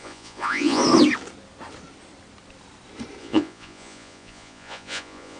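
Rubber squeegee pulled across an ink-loaded screen-printing mesh: one scraping stroke about half a second in that rises and falls in pitch, followed by a few light knocks.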